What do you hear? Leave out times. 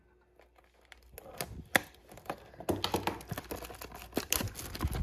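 A cardboard trading-card blaster box being torn open by hand and its foil-wrapped card packs crinkling as they are handled and pulled out, a long stretch of crackling and sharp clicks with a couple of short pauses.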